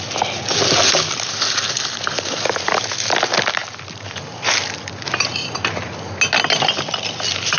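Empty glass bottles clinking and knocking against one another as they are loaded into a cart already full of bottles, in scattered, irregular clinks.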